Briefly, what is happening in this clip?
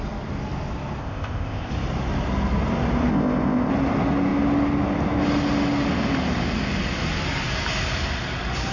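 Diesel engine of a Comil-bodied Mercedes-Benz intercity coach running as it pulls slowly up, growing louder as it nears.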